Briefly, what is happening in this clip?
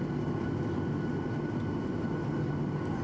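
Cabin noise of a Boeing 737-900ER taxiing, its CFM56-7B engines running at low thrust: a steady low hum with a fainter high whine over a constant rumble.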